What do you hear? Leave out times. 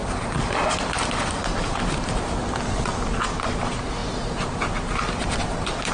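Hands handling a small plastic-and-paper accessory box: irregular clicks, scrapes and rustles of the clear plastic lid, tray and paper booklet.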